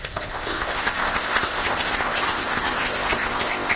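Audience clapping, swelling over the first second and then holding steady.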